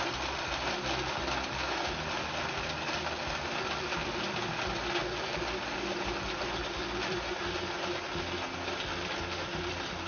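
Electric countertop blender motor running steadily at high speed, churning a drink in its jar.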